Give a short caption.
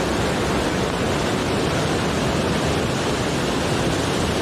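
Steady roar of heavy surf breaking over coastal rocks, an even rushing noise with no separate wave crashes standing out.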